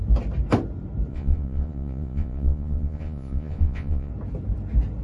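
A steady low rumble with a sharp plastic click about three quarters of a second in, as the boiler's front control box is pushed up into its clips, followed by a few faint knocks of handling.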